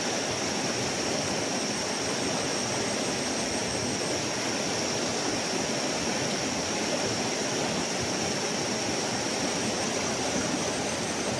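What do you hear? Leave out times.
A fast, rain-swollen river running in spate, giving a steady rush of turbulent water, with a faint steady high-pitched tone above it.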